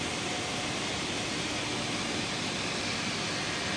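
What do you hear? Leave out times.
Steady noise of a running WPC decking profile extrusion line: an even hiss with a low hum and a few steady tones underneath.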